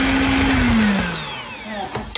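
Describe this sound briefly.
Electric hand mixer running steadily at speed, its beaters whipping homemade cake cream in a glass bowl.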